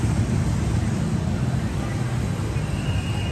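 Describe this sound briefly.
City road traffic: a steady low rumble of passing car engines and tyres.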